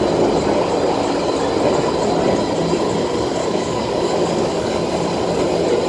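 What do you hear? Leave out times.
Cabin noise inside a moving SMRT Kawasaki C151 metro train: a steady running rumble from wheels and track, with three sharp knocks spread through it.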